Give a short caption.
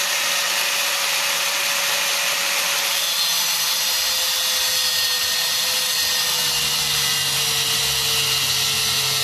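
Angle grinder with a thin cut-off disc cutting notches into a square steel bar: a steady motor whine over the hiss of the disc biting the metal. Several times the whine briefly rises in pitch as the disc is lifted off the steel between cuts.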